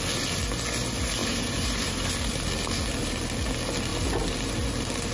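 Diced onion, fresh turmeric and ginger sizzling steadily in ghee in a pot while being stirred with a spatula.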